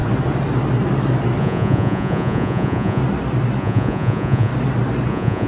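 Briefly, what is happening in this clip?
An R142-series New York subway train on the 4 line braking to a stop at a station platform.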